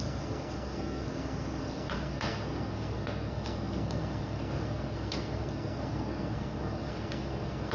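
Steady machine hum with about half a dozen sharp clicks and taps, scattered, as plastic bag film and tube pieces are handled and laid into the die of a high-frequency plastic welding machine.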